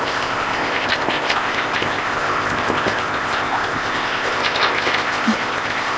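Rain falling on the lake around a canoe: a steady hiss with a few faint ticks of drops.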